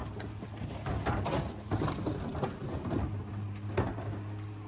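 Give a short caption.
Mack LR rear-loader garbage truck's diesel engine running steadily while plastic garbage carts are wheeled up and dumped by the rear cart tipper, with repeated clanks and bangs.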